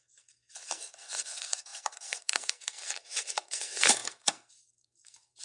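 Small cardboard box being opened and its paper packaging crinkling and rustling as a toy is drawn out, with a sharp snap about three and a half seconds in.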